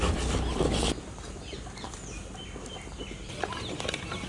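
Chickens clucking and chirping in the background. At the start there is a sharp click and about a second of louder noise.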